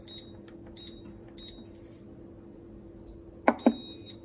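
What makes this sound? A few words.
blender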